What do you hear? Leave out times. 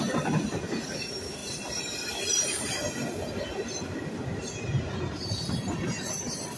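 CSX freight train's hopper cars rolling past close by: a steady rumble of steel wheels on the rails, with brief high wheel squeals again and again.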